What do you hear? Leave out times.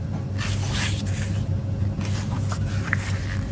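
Hands handling a plastic CD jewel case and its paper booklet and inserts: scattered light plastic clicks and taps with short paper rustles and swishes, over a steady low hum.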